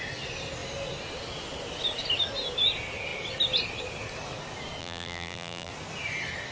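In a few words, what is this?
bird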